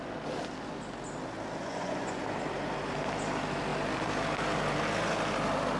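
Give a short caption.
Mitsubishi ASX compact SUV driving slowly over a dirt track, its engine running at low revs with tyre noise from the ground.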